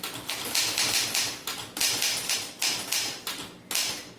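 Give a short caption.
Olivetti Studio 44 manual typewriter being typed on: quick runs of sharp key and typebar strikes, broken by a couple of short pauses.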